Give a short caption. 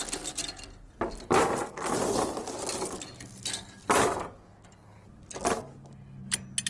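Steel tie-down chain clanking and rattling on the trailer deck.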